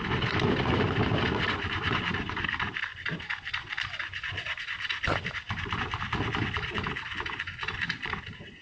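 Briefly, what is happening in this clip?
A fingertip rubbing rapidly back and forth over the glossy clear coat of a plastic model car body, buffing it with coarse polishing compound.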